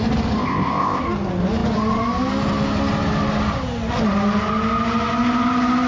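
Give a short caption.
Several cars drive past one after another, their engines revved up and down in repeated rising and falling sweeps.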